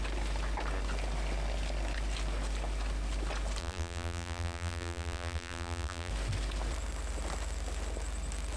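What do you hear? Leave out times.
A herd of dairy cattle crowded at a fence: a faint steady splashing of cows urinating, with scattered small clicks and rustles from the animals.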